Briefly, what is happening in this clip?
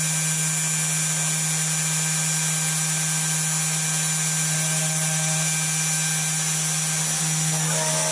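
3018 CNC router's spindle motor running with a steady hum, its engraving bit coming down to start isolation-milling a copper-clad circuit board.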